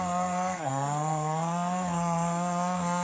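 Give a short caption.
Mini Falcon two-stroke chainsaw cutting into a tree trunk.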